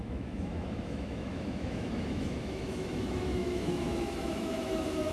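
Seoul Subway Line 8 electric train pulling into the station, its running noise building as it comes in. About halfway through, a whine sets in that falls slowly in pitch as the train brakes to a stop.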